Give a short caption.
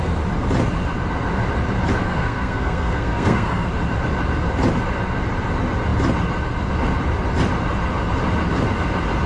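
Kintetsu 7000 series subway train running through a tunnel: a steady rumble of wheels on rail and running gear.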